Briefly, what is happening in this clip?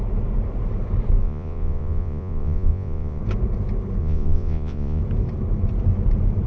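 Volkswagen Jetta driving, heard from inside the cabin: a steady low rumble of engine and road noise.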